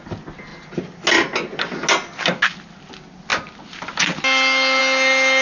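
Plastic quick-grip bar clamps clicking and knocking against the wooden bench top as a board is clamped. About four seconds in, a Makita cordless trim router switches on and runs with a steady whine.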